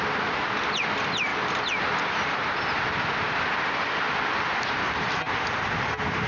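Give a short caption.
Steady hum of city road traffic.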